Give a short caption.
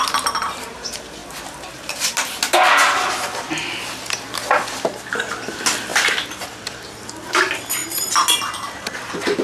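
Aluminium cooking pots and metal utensils clinking and knocking: short sharp taps at irregular intervals.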